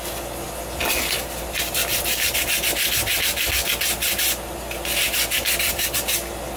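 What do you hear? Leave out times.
Sheet of 220-grit sandpaper rubbed by hand over a lightsaber hilt in rapid back-and-forth strokes, in two runs with a short pause between, distressing the finish.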